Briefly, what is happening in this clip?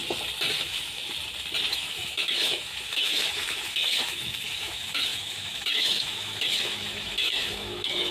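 Metal spatula scraping and clinking against a wok as cut green beans are stir-fried, over a steady sizzle from the pan.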